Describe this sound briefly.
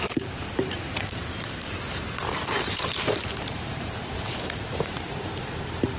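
Rubber-tapping knife shaving a thin strip of bark along the tapping cut of a rubber tree.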